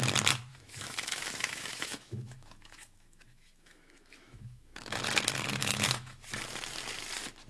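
Deck of tarot cards being shuffled by hand, in four bursts of shuffling noise: two close together at the start, two more about four and a half seconds in.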